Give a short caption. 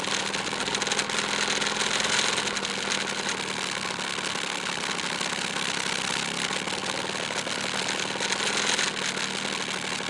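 A two-stroke scooter engine running at low road speed, its pitch wandering up and down as the throttle changes.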